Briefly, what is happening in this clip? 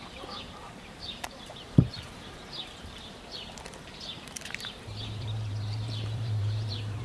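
Small birds chirping repeatedly.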